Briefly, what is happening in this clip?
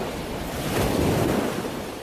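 Ocean surf.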